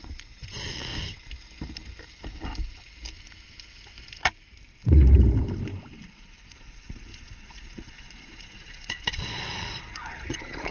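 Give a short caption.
A scuba diver's regulator breathing underwater.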